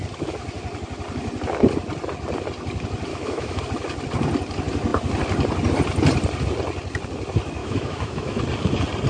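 Engine of a slow-moving vehicle running with a low, rapidly pulsing rumble, with a few brief knocks.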